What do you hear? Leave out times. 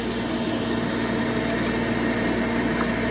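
Steady low hum with an even hiss of background noise.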